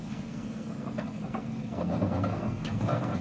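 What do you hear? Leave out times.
JCB 3DX backhoe loader's diesel engine running steadily under load, with irregular clanks and scrapes as the backhoe bucket digs into a bank of earth and broken brick.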